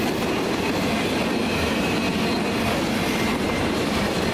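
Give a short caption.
Cars of a long mixed freight train rolling past close by: a steady, unbroken noise of steel wheels on rail as boxcars, hoppers, gondolas and tank cars go by.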